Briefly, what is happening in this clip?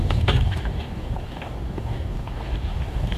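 A folding canoe paddled through shallow water: paddle strokes splashing and water lapping at the hull.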